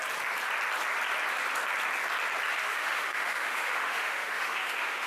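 Audience applauding: a dense, steady round of clapping that breaks out suddenly.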